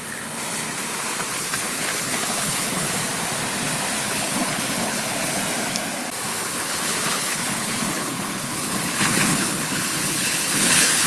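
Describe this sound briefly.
Ocean waves breaking and washing against a rock ledge, with heavy wind noise on the microphone.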